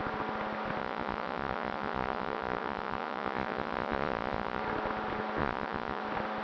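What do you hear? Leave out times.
Motor and nose propeller of a radio-controlled ASW 28 model glider running in flight, heard from an onboard camera as a steady hum with a few held tones over rushing air.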